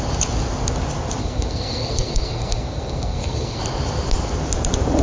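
Knitting needles clicking faintly and irregularly as stitches are worked along a row, with one sharper click about four seconds in.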